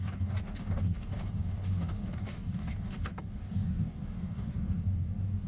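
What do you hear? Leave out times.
Pickup truck engine running steadily as the truck backs up to an equipment trailer. Later come sharp metal clanks and rattles of the trailer coupler and safety chains being hooked to the hitch, over an idling engine.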